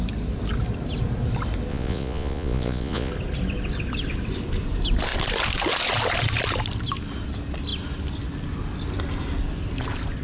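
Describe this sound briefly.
Water sloshing and splashing as a woven bamboo fish trap is handled in shallow water, with two louder splashes.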